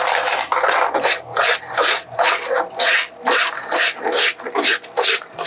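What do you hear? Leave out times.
Stiff-bristle brush scrubbing a bicycle chain wet in a parts washer.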